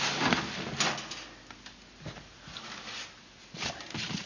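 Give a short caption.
Old, crunchy fuel cell foam being pulled out of a metal fuel cell can by gloved hands: irregular rustling and crunching, with knocks against the can's sides.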